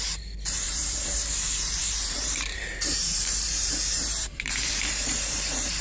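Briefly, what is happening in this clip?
Aerosol can of black spray paint hissing.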